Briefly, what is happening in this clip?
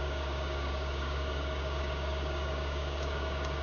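Diesel air heater running in a tractor cab: a steady blower hum and hiss with a few faint clicks.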